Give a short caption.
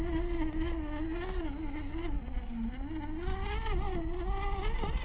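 Electric motor and gear drive of an Axial SCX10 II-based RC crawler whining as it climbs over rock.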